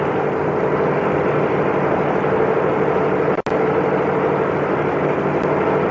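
Rubber-processing machinery running steadily with a low, even hum. The sound drops out for an instant about halfway through.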